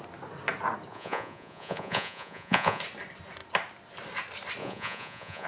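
Norwich terrier puppy nosing and pawing at a wooden Nina Ottosson Dog Fighter treat puzzle: sniffing, with the wooden pegs and sliding pieces knocking and scraping in irregular sharp clacks.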